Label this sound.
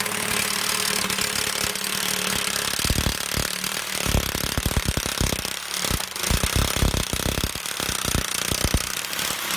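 reciprocating saw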